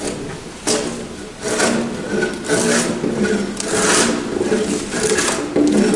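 Steel edge tools shaving wood: a wide chisel paring a joint, then a drawknife pulled along a log in a series of scraping strokes, each cut lifting a shaving.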